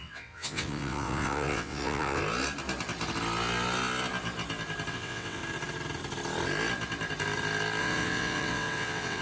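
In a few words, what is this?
scooter engine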